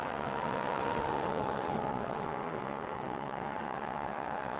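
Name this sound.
engine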